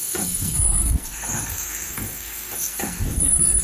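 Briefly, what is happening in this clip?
Automatic folding face-mask production line running.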